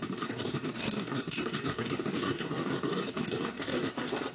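Electric hand drill running, boring a hole through the steel frame of a cotton candy machine, with a steady rough grinding and scattered clicks.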